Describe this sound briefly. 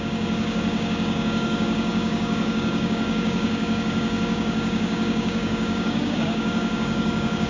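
JCB 3CX backhoe loader's diesel engine running steadily while the backhoe arm is worked on its hydraulics.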